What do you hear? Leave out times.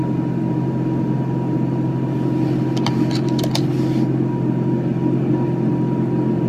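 Steady low background hum with a thin steady tone in it, like a fan or motor running.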